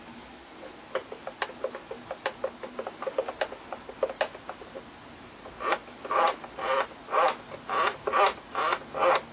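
Control sticks of a Futaba T14SG radio transmitter being worked through their travel for calibration, making clicking and ticking. First comes a run of small, quick ticks, then about eight louder clicks, roughly two a second.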